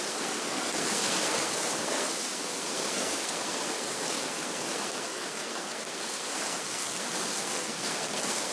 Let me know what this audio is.
Sound effects > Natural elements and explosions
gusts on a brush
brush, fifeld-recording, gale, gust, gusts, weather, wind, windy